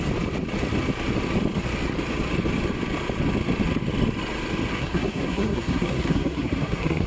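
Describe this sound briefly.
Motorcycle engine running steadily while the bike is ridden along a rough, rocky gravel track.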